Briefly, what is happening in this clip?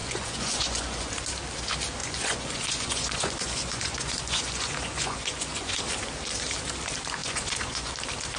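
Pekingese puppy licking Churu paste from a squeeze tube: a quick, irregular run of wet lapping and smacking clicks.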